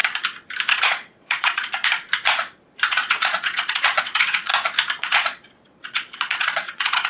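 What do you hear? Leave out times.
Drevo Calibur 71-key mechanical keyboard being typed on.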